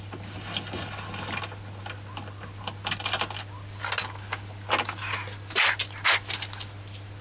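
Hand tools and a small threaded metal part clinking and clicking at a bench vice: a light rustle, then scattered small clicks and two sharp metal clinks about five and a half seconds in.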